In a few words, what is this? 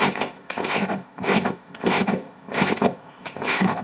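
ratchet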